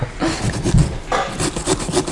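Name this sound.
pumpkin carving saw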